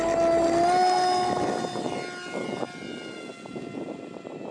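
Electric RC model jet's 2450 kV brushless motor and 5-inch pusher propeller whining at full throttle on takeoff. The whine rises in pitch for about the first second, holds steady, then fades as the plane flies off.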